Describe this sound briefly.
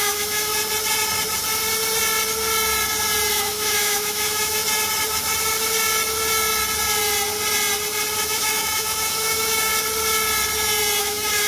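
CNC router spindle motor whining steadily as a small bit carves a relief pattern into a wooden panel.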